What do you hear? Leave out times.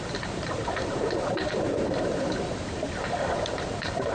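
Underwater sound picked up by a GoPro in its waterproof housing inside a crab pot.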